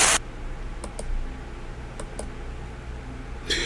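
A television-static hiss from a glitch transition cuts off about half a second in. It is followed by a low steady hum with a few faint clicks, in two pairs about a second apart.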